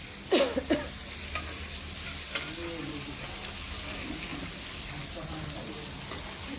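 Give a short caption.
Semolina-coated fish shallow-frying in oil on a flat griddle (tawa), sizzling steadily.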